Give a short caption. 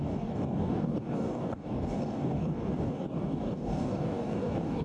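InterCity 225 train of Mark 4 coaches, worked by a Class 91 electric locomotive, pulling out at low speed, its coaches rolling past with a steady loud rumble of wheels on rail.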